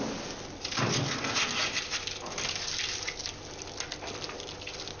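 Aluminium foil crinkling and rustling around a piece of food as it is unwrapped and eaten, a dense run of small irregular crackles starting about a second in.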